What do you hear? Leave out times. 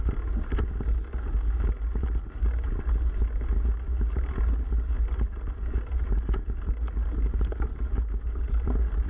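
Mountain bike riding over a leaf-covered dirt trail, heard through a bike- or helmet-mounted camera: a steady low rumble of wind buffeting the microphone and tyres rolling, with scattered clicks and rattles from the bike.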